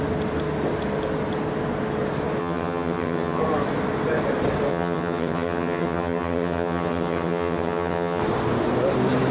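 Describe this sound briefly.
Steady outdoor street noise.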